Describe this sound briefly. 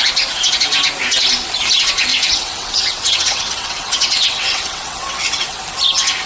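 Small songbirds chirping and twittering.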